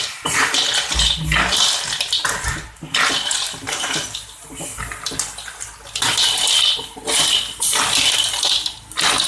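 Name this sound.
stirring in wok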